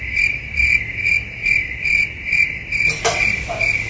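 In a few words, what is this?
cricket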